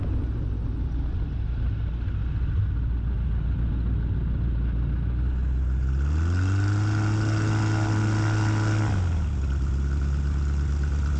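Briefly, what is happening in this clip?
Zenair 701 STOL ultralight's Rotax engine and propeller running.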